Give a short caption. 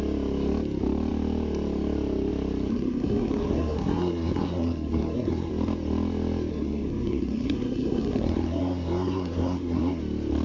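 Yamaha Grizzly 700 quad's single-cylinder four-stroke engine running under load, its revs rising and falling as it climbs a rough dirt track, with some clatter from the bike over the bumps.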